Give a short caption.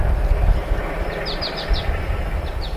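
Outdoor ambience: wind rumbling and buffeting on the microphone.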